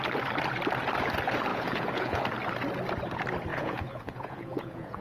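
A crowd of fish thrashing and splashing at the pond surface as they feed on thrown fish-feed pellets: a dense crackle of small splashes that thins out after about four seconds.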